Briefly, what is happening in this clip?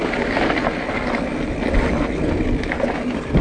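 Wind buffeting the microphone of a camera riding along on a mountain bike, a dense low rumble with scattered knocks and rattles from the bike over rough ground.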